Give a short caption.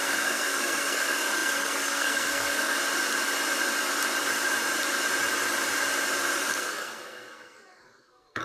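JINRI 1875 W hair dryer switched on and running: a steady blowing and motor whine.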